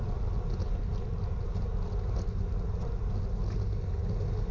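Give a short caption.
Wind rushing over a bicycle-mounted action camera's microphone at race speed: a loud, steady rush with a deep rumble and a few faint clicks.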